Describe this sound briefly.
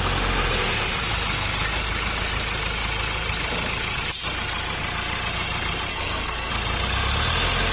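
Hoa Mai light truck's engine running low and steady under a load of acacia logs as the truck crawls over a rough dirt track.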